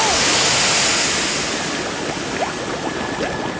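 Heavy water splash as a locomotive ploughs into deep floodwater over the track, then steady rushing and sloshing water that eases off slightly.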